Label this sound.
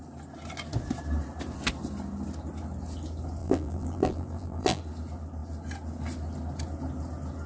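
impacts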